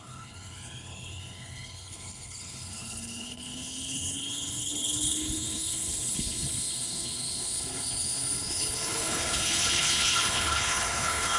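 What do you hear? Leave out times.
Scale radio-controlled AS350 helicopter spooling up from rest.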